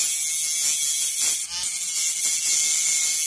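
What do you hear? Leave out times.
Small handheld rotary grinder motor whining at high speed, its pitch wavering and dipping as a sanding drum is pressed against rusty steel pliers to strip the rust.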